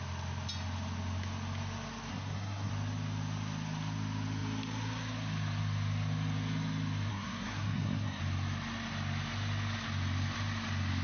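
A vehicle engine running steadily, its pitch shifting with the throttle, with several brief dips in the engine note in the second half.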